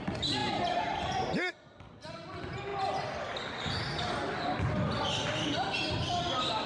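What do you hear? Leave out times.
Live basketball game in a large, echoing gym: a basketball bouncing on the hardwood floor among overlapping shouts and chatter from players, coaches and spectators.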